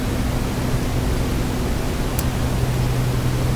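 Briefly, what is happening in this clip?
Light metallic clicks and clinks of a 3/8-inch steel quick link and climbing pulley being handled and coupled to a webbing sling.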